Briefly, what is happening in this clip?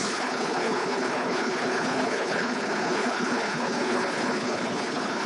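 Drum floor sander running steadily on hardwood, its motor and dust-collection fan giving a loud, even noise with no letup.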